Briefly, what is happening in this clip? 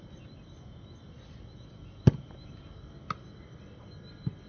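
A football being kicked.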